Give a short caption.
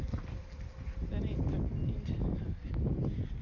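Wind buffeting the phone's microphone, a heavy low rumble throughout, with a woman's voice talking under it.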